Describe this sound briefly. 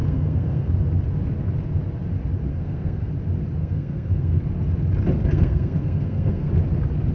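Car driving along an unpaved dirt road, heard from inside the cabin: a steady low rumble of engine and tyres on the dirt.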